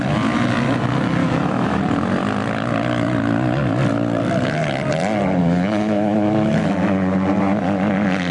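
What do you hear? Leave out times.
Several motocross bikes running on a dirt track, their engines revving up and down and overlapping.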